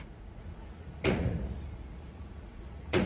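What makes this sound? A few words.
rifle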